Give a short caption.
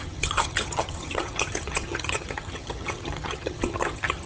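Close-miked eating of spicy stir-fried ox foot: chewing and biting with many irregular wet smacks and clicks of the mouth.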